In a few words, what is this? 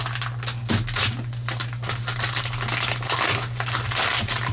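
plastic pouch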